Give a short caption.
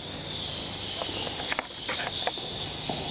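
A steady, high, insect-like chirring over a low hum.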